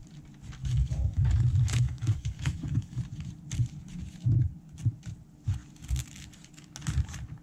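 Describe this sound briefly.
White paper wrapping around a paint-by-number canvas rustling and crinkling as it is peeled open and unfolded by hand, with soft irregular thumps from handling the canvas on its cardboard tray.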